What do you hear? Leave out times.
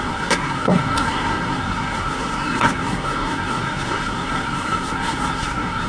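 Fingers peeling the shell off a boiled egg: faint rubbing and scratching of shell, with a few sharp clicks.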